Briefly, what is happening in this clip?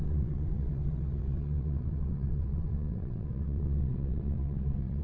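Steady low rumble of a car driving along a road, heard from inside the cabin: engine and road noise.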